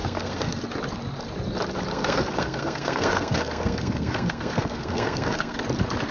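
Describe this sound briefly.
Small motorcycle running along a rough gravel road, the bike rattling and clattering over the loose stones.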